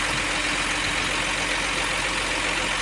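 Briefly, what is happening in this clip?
Iveco boom truck's engine running with the PTO engaged, driving the crane's hydraulic pump as the knuckle boom is lowered and folded: a loud, steady mechanical drone with a whine.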